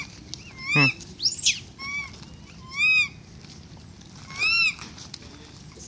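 A series of short, high-pitched animal calls, about six, each one rising and falling in pitch. They come roughly a second apart, and one near the middle sweeps steeply up and down.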